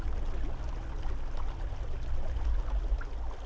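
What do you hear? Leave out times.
Flowing, trickling water with a deep low rumble and many small splashes.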